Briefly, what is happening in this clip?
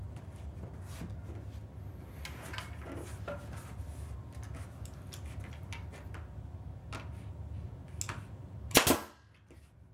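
Porter-Cable pneumatic nail gun firing finishing nails through beadboard wainscoting into the wall. It fires a few single shots.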